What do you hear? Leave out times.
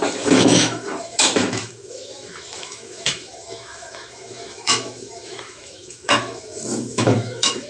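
Kitchenware clinking and clattering.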